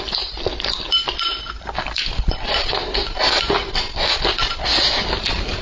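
Wooden chopsticks clicking and scraping against a ceramic rice bowl as rice is shoveled into the mouth, mixed with chewing. A couple of clinks ring briefly about a second in.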